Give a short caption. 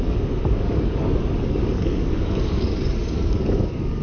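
A derestricted 50cc Yamaha Aerox scooter's two-stroke engine running at speed under heavy wind rumble on a helmet-mounted microphone.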